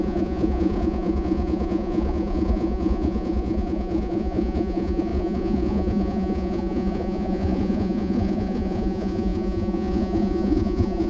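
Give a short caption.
EMD CF7 locomotive's 16-cylinder 567BC two-stroke diesel running steadily with a fast, even exhaust throb, warming up after a cold start.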